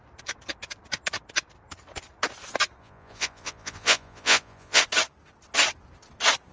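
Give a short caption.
Vine-tangled brush being cleared by hand.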